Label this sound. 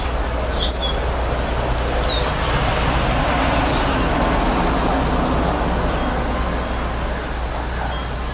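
bird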